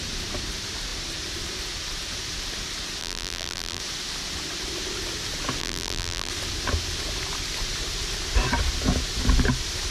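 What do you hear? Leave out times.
Steady rush of water running over a concrete spillway, with a low rumble underneath.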